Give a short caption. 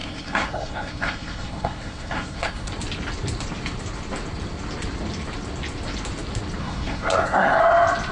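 A rooster crowing.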